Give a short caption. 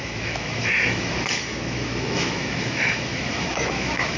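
Paintball marker firing.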